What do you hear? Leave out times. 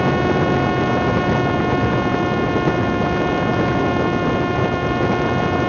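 Parrot Disco fixed-wing drone's electric motor and rear pusher propeller running at high throttle, heard from on board: a steady whine whose pitch barely changes, over a constant noisy hiss.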